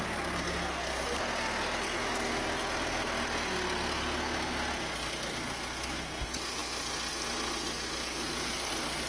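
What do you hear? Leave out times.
Case 580E backhoe loader's four-cylinder diesel engine running as the machine drives across the yard. The engine note holds steady.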